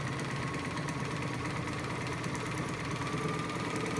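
Sears Kenmore 148 sewing machine running and stitching a multi-zigzag: the steady electric motor whine with the rapid clatter of the needle and stitch mechanism. The whine creeps up in pitch near the end as the machine speeds up.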